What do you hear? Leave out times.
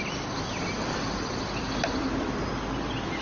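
Outdoor ambience: a steady low background hiss with small birds chirping here and there.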